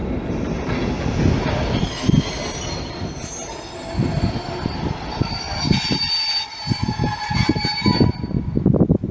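Passenger coaches' wheels squealing against the rails as the train rolls slowly past, a steady high-pitched squeal with rumble beneath it. The squeal stops about seven and a half seconds in, followed by a few irregular knocks.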